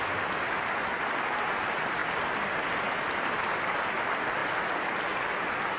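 A large audience applauding steadily in a concert hall.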